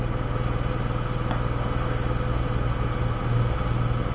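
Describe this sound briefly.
A steady mechanical hum, with a few faint clicks scattered through it.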